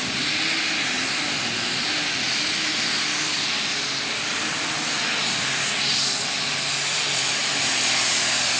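Super stock pulling tractor's engine running at full power as it drags the weight sled, its pitch wavering up and down with a thin high whistle above it. It grows a little louder near the end.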